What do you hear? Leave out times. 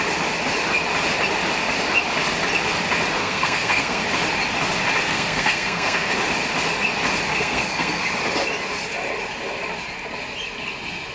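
Long container freight train passing at speed: the wagons' wheels run on the rails with a steady high-pitched ring. The noise holds steady.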